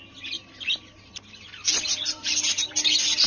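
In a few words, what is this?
budgie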